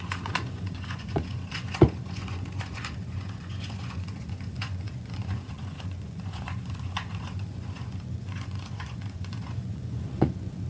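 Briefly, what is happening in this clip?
A plastic 2x2 puzzle cube being turned by hand.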